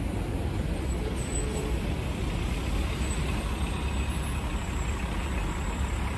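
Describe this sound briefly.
MCI D4500CL coach bus's diesel engine running close by as a steady low rumble.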